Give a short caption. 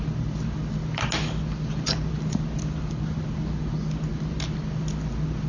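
Plastic LEGO bricks clicking and clattering as they are picked through on a hard tabletop and pressed together by hand: scattered sharp clicks, several in quick clusters, with long quiet gaps between.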